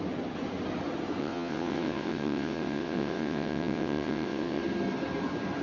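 Steady rumble and hum of trains at a railway platform, with a thin, steady high whine coming in about one and a half seconds in.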